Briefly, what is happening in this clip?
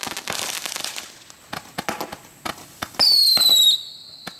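Consumer fireworks from a Diamond Fireworks Silver selection box going off.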